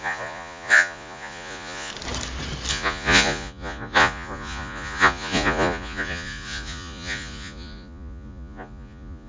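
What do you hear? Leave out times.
Paper rustling and crinkling as a sheet of contact-paper packaging and its white backing are handled and marked with a pencil.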